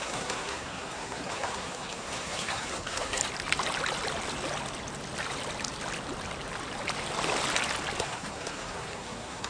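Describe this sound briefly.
Rushing, splashing river water and wind noise.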